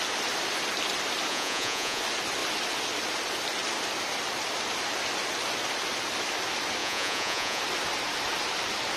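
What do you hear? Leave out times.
Heavy rain pouring steadily onto river water and moored boats, an even hiss with no let-up.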